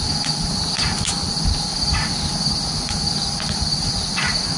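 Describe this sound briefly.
Small twig fire crackling, with scattered sharp pops.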